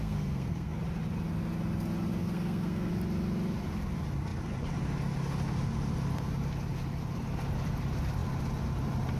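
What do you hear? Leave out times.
Chevrolet Camaro's LS1 V8 engine heard from inside the cabin.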